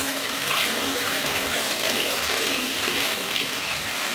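Bath mixer tap running into a bathtub, a steady rush of water filling the bath.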